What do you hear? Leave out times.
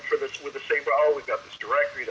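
Speech only: a man talking, with a couple of brief pauses.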